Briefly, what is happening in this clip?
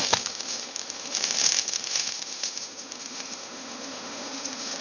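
Swarm of honeybees buzzing around an opened wild honeycomb in a rock crevice, a steady hum.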